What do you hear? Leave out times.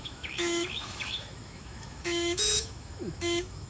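Battery-powered backpack electrofishing device buzzing in short, irregular bursts, about twenty in all. Each burst is one steady-pitched electric buzz that starts and stops abruptly as current is switched through the probes in the stream water.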